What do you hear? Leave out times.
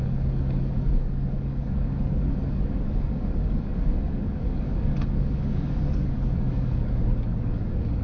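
Car engine and tyre noise on wet pavement, heard from inside the car while driving.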